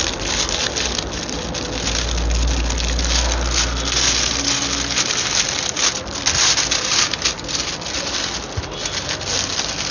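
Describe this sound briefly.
Crinkling and rustling of a clear plastic bag and shredded paper packing filler being handled by hand, with many small irregular crackles.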